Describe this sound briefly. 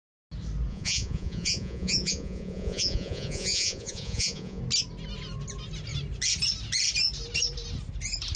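A flock of Fischer's lovebirds calling: a constant stream of short, sharp, high chirps that come thickest in bunches, with many birds overlapping.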